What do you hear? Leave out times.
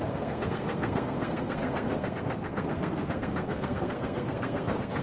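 Steam-hauled passenger train's carriages running steadily over the track, a continuous rumble and clatter of wheels on the rails, heard from an open carriage window.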